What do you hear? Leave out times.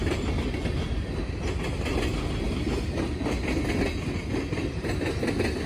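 Freight train cars rolling past close by: a steady rumble of steel wheels on rail with the clickety-clack of wheels over rail joints.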